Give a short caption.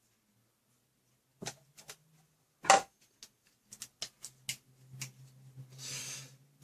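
Metal clicks and clacks of a folding multitool being handled and unfolded, its spring-assisted pliers opening.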